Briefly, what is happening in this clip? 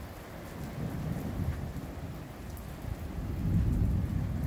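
Heavy rain pouring down on the driveway and parked cars.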